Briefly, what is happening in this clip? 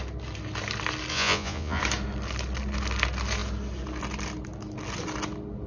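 Thin clear plastic bags crinkling in the hands in irregular rustles as they are handled and held up.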